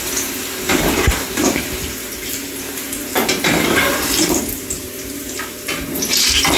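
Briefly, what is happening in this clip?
Tap water splashing in short bouts, as when rinsing something at a sink.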